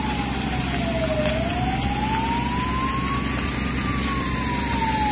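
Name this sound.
siren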